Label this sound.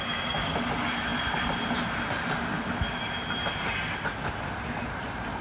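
distant machinery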